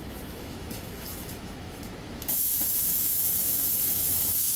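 Raw chicken breasts sizzling as they are laid onto a hot, oiled barbecue grill plate at about 300 degrees. The sizzle starts suddenly about halfway in and grows louder near the end.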